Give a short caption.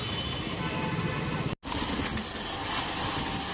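Hero Glamour Xtech's 125 cc single-cylinder engine running as the motorcycle moves slowly.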